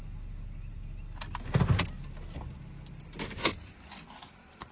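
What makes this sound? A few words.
car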